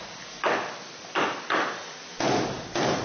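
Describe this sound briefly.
Korean Buddhist temple drum (beopgo) beaten with sticks by monks.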